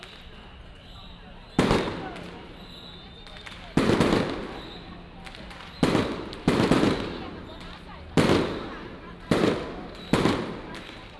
Zhongzheng Rd., Baozhong Township - Firecrackers and fireworks
Firecrackers and fireworks, Many people gathered at the intersection, Traffic sound